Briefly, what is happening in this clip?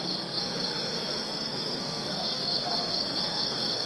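Insect chorus: a steady high-pitched drone.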